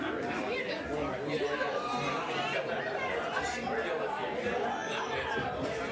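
Many people talking at once: overlapping, indistinct chatter with no single voice standing out.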